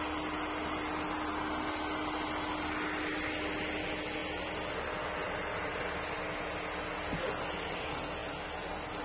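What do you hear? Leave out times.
Hair dryer running steadily, blowing through a border collie's long coat: a constant rushing hum with a high whine.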